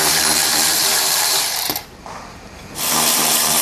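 Cordless electric ratchet spinning a bolt out of a bracket with a 9 mm socket: a steady motor whine that stops about two seconds in and starts again about a second later.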